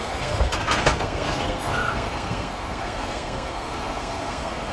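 Passenger coaches rolling past at close range: a steady rumble and clatter of steel wheels on the track. A few sharp clanks come about a second in.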